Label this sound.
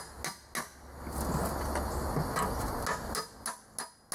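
hammer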